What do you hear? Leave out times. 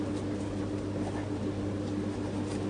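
Pilot V5 Hi-Techpoint 0.5 mm gel pen writing on Rhodia dot-pad paper: a faint, irregular scratching of the needle tip across the page.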